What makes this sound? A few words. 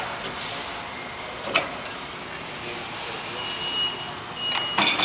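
cart tugger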